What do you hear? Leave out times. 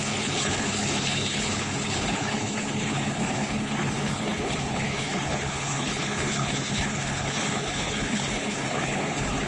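AgustaWestland AW109 twin-turbine helicopter running on the ground with its rotor turning. It makes a steady, loud turbine whine over a low rotor drone.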